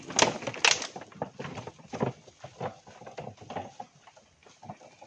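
Laden wooden hand cart clattering and knocking as it is pushed over a bamboo-slat footbridge. The knocks are loudest in the first second and fade as the cart rolls away.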